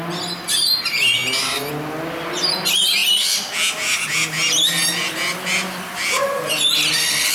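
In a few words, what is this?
lorikeet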